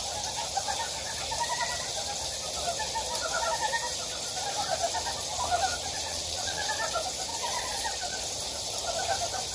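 Chorus of many frogs calling at once: overlapping short, rattling croaks, each a quick run of pulses, one after another without a break. It is a breeding chorus.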